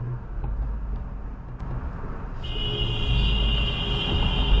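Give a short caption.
Car cabin engine and road rumble.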